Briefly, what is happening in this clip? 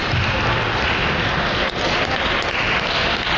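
Table tennis ball hits: sharp ticks of the ball off bats and table at irregular intervals, over the steady noise of a large hall.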